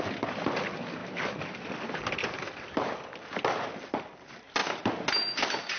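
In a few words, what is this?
gunfire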